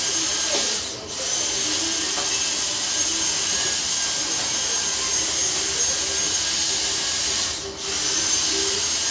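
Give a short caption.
High-speed electric blower motor, of the vacuum-cleaner kind, running with a loud airy hiss and a steady high whine.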